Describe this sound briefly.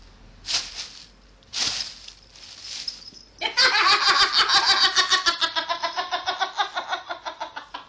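A few short breathy bursts.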